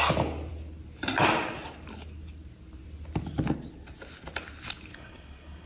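Kitchen knife chopping fresh ginger root on a wooden cutting board: one sharp chop about one and a half seconds in, then a few lighter taps and clicks.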